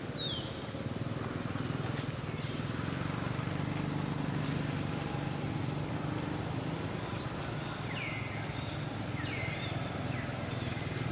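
Outdoor ambience: a steady low rumble with short, high chirps that fall in pitch, heard now and then, about four times.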